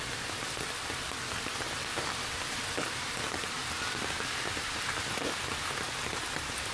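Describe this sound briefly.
Heavy rain falling steadily, an even hiss of drops on hard surfaces, with a few sharper drop taps now and then.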